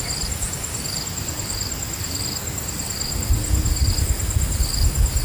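Insects chirping: a steady high trill, with short chirps repeating about twice a second over it. A faint low rumble comes in about halfway through.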